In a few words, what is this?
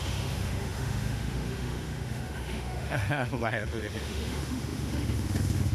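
motorcycle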